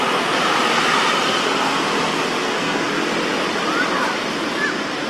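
Steady outdoor background hiss with no distinct source, with a few faint, short chirps in the last two seconds.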